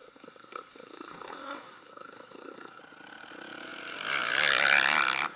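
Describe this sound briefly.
Motocross dirt bike engine revving up and down while riding a bumpy dirt track, heard from a camera mounted on the bike, with scattered knocks and rattles.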